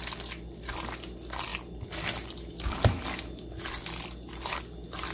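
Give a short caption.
A hand squeezing and kneading raw boneless chicken pieces in a thick, wet batter of egg, flour and cornstarch.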